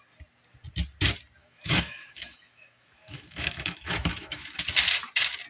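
Sharp kitchen knife cutting down through pineapple flesh beside the core, with a few separate clicks of the blade early on, then a quick run of crisp slicing strokes with the blade tapping the paper-lined cookie sheet.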